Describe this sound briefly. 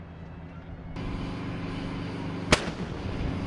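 M109-type self-propelled howitzers: engines running steadily under a loud din.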